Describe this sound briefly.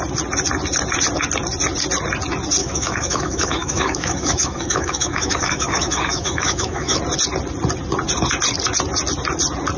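A long-haired dachshund licking paste from a squeeze-stick treat: a steady run of small, quick licking clicks and mouth smacks, over a low steady room hum.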